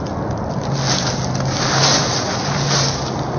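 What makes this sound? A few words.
footsteps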